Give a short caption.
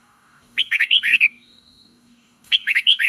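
Red-whiskered bulbul singing.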